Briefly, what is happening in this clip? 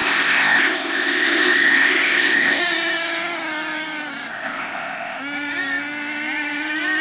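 Nitro RC trucks' small two-stroke glow engines revving up and down as they race.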